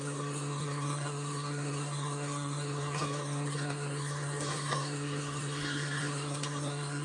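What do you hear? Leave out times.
Truck-mounted borewell drilling rig's engine running steadily.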